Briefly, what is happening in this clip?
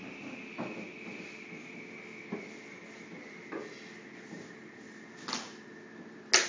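Hands pressing and smoothing freshly pasted washi paper onto a wooden fusuma door panel.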